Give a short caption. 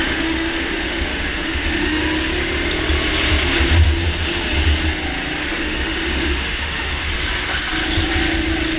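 Go-kart running hard around an indoor track, its pitch rising and falling with speed through the corners, with wind buffeting the onboard microphone.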